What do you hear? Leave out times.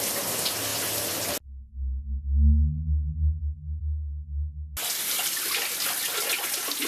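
Shower running: a steady hiss of water spray in a small tiled bathroom.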